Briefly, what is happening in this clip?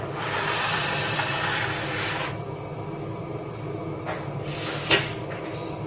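A steady machine hum, like a kitchen fan or appliance, runs throughout.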